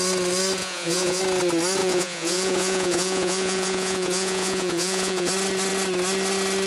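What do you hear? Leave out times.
Koshine 150 two-stroke dirt bike engine revved hard on the stand.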